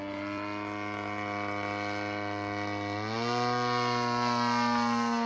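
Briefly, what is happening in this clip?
Propeller plane's engine flying overhead.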